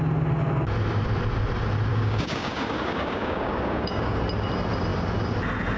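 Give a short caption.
Armoured tracked vehicles with their engines running, mixed with gunfire and blasts.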